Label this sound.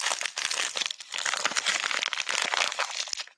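bubble mailer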